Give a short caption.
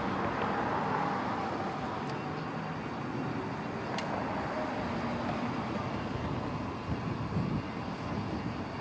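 Road traffic noise: cars passing on a city street, the sound swelling and fading as vehicles go by.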